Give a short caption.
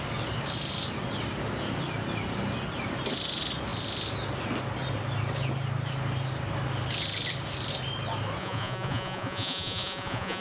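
Morning nature ambience.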